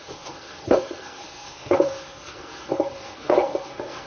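Cloth wiping across a painted sheet-metal panel, with four sharp knocks, each ringing briefly, as the hand works over the thin metal. This is the drying wipe after a water-ammonia-alcohol degrease.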